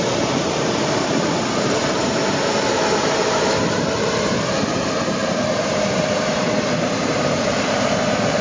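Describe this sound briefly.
Holmer T4-30 self-propelled sugar beet harvester running steadily at work.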